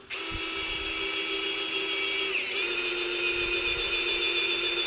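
Cordless Makita drill turning a bimetal hole saw into a steel tube: a steady motor whine that starts just after the beginning, dips in pitch about two and a half seconds in as the saw bites, then runs on slightly lower. The saw is making slow progress, which the user puts down to poor blades.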